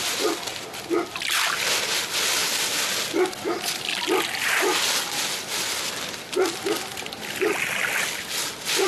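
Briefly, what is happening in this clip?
Handfuls of boiled wheat groundbait thrown into a river close to the bank, splashing onto the water several times. Short plops of grains come in between the splashes.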